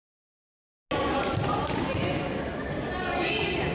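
Silence for about a second, then indoor volleyball match sound in a gymnasium: voices of players and spectators calling out, with several sharp smacks of the ball being hit.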